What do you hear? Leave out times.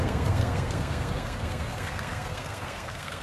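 Rushing, flowing water, a steady noisy wash that fades out gradually to silence.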